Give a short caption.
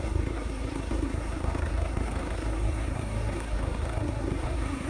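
Eurocopter EC135 rescue helicopter lifting off: its turbines and rotor run steadily under a thin, high turbine whine.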